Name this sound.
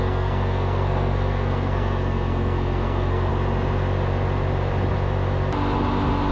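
UTV engine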